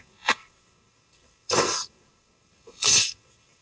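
A few sharp ticks and taps with a faint rustle between them: a paper reference print being handled and moved over the table.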